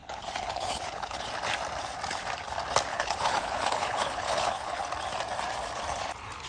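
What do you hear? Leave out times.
Plastic wheels of a toy scooter rolling along a rough concrete wall as it is pushed by hand, a continuous gritty rolling noise.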